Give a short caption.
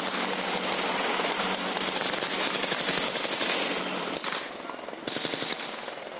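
Automatic gunfire from machine guns.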